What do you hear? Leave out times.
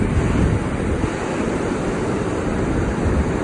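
Sea surf breaking and washing up a flat sandy beach as a steady rush of noise, with wind rumbling on the microphone.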